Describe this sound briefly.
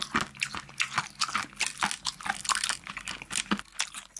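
Close-miked chewing of rainbow cheese with crunchy candy sprinkles.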